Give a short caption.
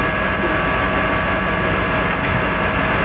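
Loud steady hum and hiss: an even noise with several fixed humming tones running through it, unchanging throughout.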